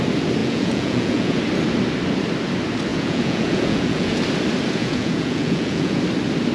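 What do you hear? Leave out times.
Ocean surf on a sandy beach: a steady rush of waves that swells now and then, with some wind mixed in.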